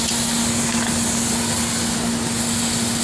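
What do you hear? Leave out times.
Beef tri-tip sizzling as it sears on a Napoleon Sizzle Zone infrared side burner: a steady hiss with a few sharp pops.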